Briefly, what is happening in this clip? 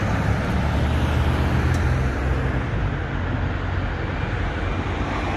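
Cars passing over a level crossing with a steady low rumble of road traffic.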